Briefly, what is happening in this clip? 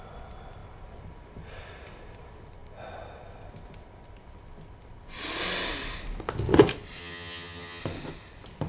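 A man breathing heavily.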